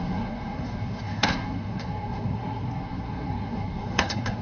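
Two light clinks of a steel slotted spoon against a small stainless-steel pan as sugar syrup is spooned out, one about one and a half seconds in and one near the end with a short ring, over a steady low background hum.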